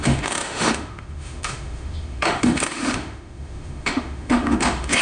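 Cordless driver spinning out the 5/16 hex-head case screws from the welder's sheet-metal cabinet in three short bursts, with quieter pauses between them.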